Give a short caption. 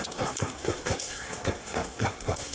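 A quick, irregular run of clicks and taps on a hardwood floor: footsteps and a small dog's claws clicking as it trots along.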